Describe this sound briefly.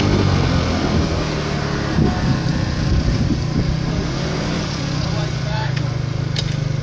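A vehicle engine running.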